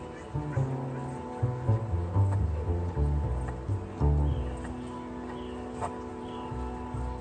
Sorauren Park Town Square, Wabash Ave, Toronto, ON, Canada - Jazz Park Sound Fest
Brought speakers to a park with sounds of previous days playing through them. Ian playing bass on top. Recorded all together
Ontario, Canada, 28 June 2020